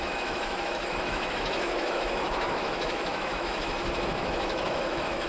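Boeing 747-8 freighter's four GEnx turbofan engines running at taxi power after landing: a steady jet rumble with a few held whining tones over it.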